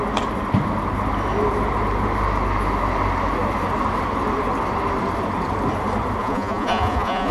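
A sharp padel ball strike right at the start, then a softer knock about half a second in, over a steady low rumble of wind on the microphone.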